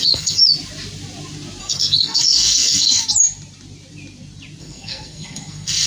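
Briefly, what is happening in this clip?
Small birds chirping.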